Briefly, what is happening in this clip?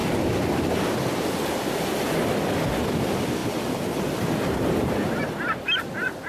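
Wind and sea rushing past a sailboat under way, with wind buffeting the microphone.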